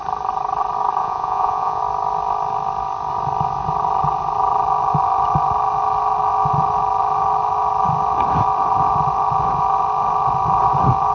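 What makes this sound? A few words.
hum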